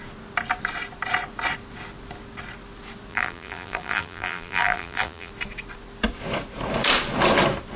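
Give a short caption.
A thin sheet being handled and slid through a laser cutter's pass-through slot and over a roller support stand.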